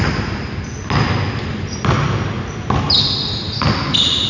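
Basketball being dribbled on a hardwood gym floor, about one bounce a second, with high sneaker squeaks on the floor that are loudest in the second half.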